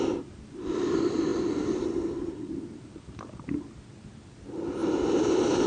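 A woman's slow, deep breathing: one long breath ending about half a second in, another from about one to two and a half seconds, and a third starting near the end, with a quiet gap and a few faint ticks between.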